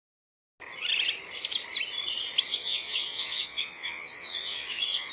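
A chorus of small songbirds chirping and twittering together, many quick overlapping high calls. It starts abruptly about half a second in.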